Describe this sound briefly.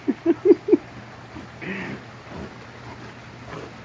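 Steady hiss of falling water across the whole span.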